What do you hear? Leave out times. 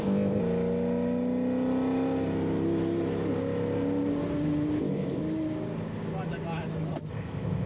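Ford Falcon GT's 5.4 L DOHC V8, heard from inside the cabin, pulling hard from a rolling start with its pitch climbing.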